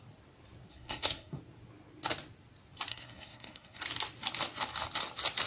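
A paper sachet of Alsa baking powder crinkling as it is shaken and tapped out over a bowl of batter: a few scattered rustles, then a fast run of crisp ticks over the last few seconds.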